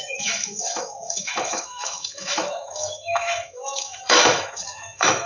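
Metal perforated spoon stirring and pressing a moist boondi mixture in a nonstick kadai: a run of soft scrapes and clicks, with two louder clinks of the spoon on the pan about four and five seconds in.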